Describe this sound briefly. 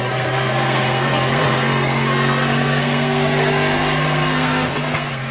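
Corvette C6.R race car's V8 engine under hard acceleration, heard from an onboard camera on the car.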